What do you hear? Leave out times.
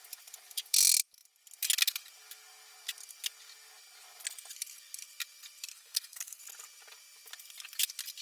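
Scattered clicks and taps of a plastic plate and small tools being handled on a workbench.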